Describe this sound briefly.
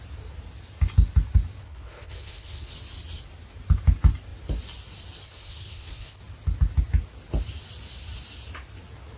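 Small stencil brush dabbing ink through a plastic stencil onto card: faint quick taps in short runs of three to five, with stretches of soft brushing hiss in between.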